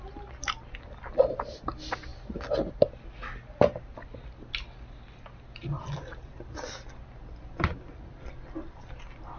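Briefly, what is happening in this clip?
Someone biting and chewing crispy fried chicken and rice, with irregular short crunches and clicks, a few of them louder.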